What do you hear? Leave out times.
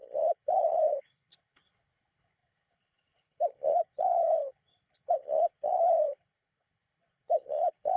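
Dove cooing.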